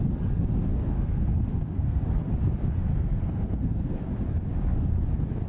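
Wind buffeting the microphone in a steady low rumble, over cars driving slowly past on a gravel road.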